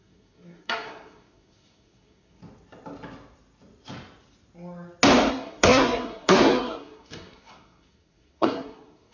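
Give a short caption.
A wooden mallet strikes a chisel chopping out a bridle joint slot in a four-by-four timber rafter.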